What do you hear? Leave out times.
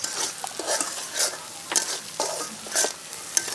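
Metal spatula scraping and stirring a spice paste as it fries and sizzles in a steel wok.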